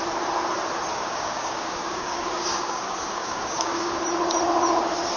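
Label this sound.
insect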